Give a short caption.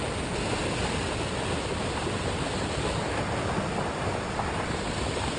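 Churning white water rushing out of a pump station's outflow into a canal, pushing out floodwater: a steady, kinda loud rush without breaks.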